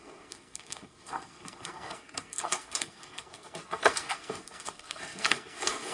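Plastic-wrapped packaging being handled: crinkling and rustling with scattered light taps, loudest about three and a half seconds in and again near the end.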